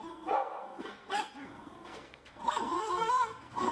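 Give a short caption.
A dog barking in short, separate barks.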